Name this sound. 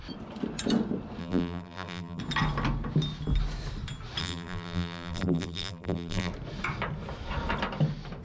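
chain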